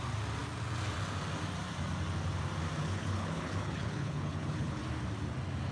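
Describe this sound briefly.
Several monster trucks' supercharged V8 engines running together as the trucks drive warm-up laps on a dirt arena floor. The engines rise and fall in pitch as they rev, several times over.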